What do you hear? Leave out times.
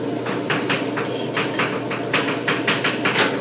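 Chalk tapping and scraping on a chalkboard as words are written.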